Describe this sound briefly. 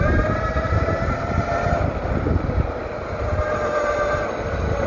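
SYL-08 V3 electric mountainboard's motors whining as it rides, the whine slowly rising and falling in pitch with speed, over a steady low rumble of the wheels rolling on the ground.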